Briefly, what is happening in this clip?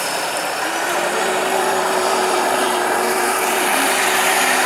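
Electric motor of a Miss Geico radio-controlled speedboat whining as the boat circles on the water, with hull and spray hiss. The pitch rises and falls with the throttle.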